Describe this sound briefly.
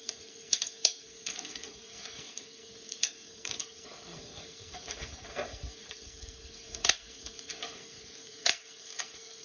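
Dry lasagna noodles snapping as they are broken into pieces by hand.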